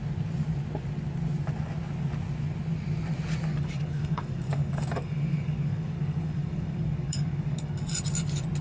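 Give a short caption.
A steel file scraped in many short strokes across the edge of a freshly oil-quenched knife blade of bearing steel, a file test for hardness after the quench.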